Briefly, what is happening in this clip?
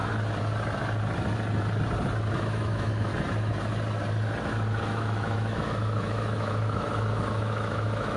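A passenger boat's engine droning steadily at cruising speed, a constant low hum under an even rushing noise of wind and churning wake on the open deck.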